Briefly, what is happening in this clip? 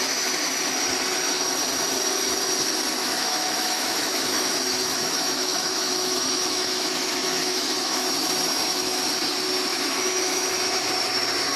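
Steady, loud industrial machine noise: a continuous whir with a constant high-pitched whine that does not change.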